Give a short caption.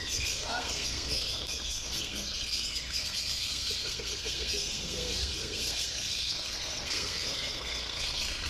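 Many caged songbirds singing at once: overlapping chirps, whistled notes and fast trills, over a steady low rumble.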